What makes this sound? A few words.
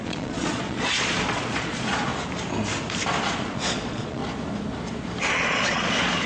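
wooden prop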